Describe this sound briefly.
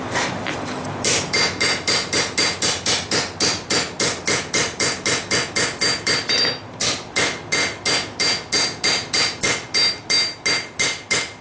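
Hammer blows on hot lawn-mower-blade steel over an anvil, forging the kukri blade into shape.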